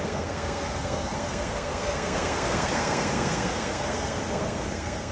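Steady low rumble and hum of the car ferry Naminoue's engines and machinery as the ship closes in, with a constant mid-pitched tone running through it. Wind noise on the microphone is mixed in.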